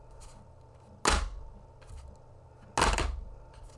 Sound effects > Objects / House appliances
FOLYProp-Blue Snowball Microphone, CU DVD Case, Fall, Drop to Floor Nicholas Judy TDC
A DVD case fall and drop to the floor.
Blue-brand, Blue-Snowball, case, drop, dvd, fall, floor, foley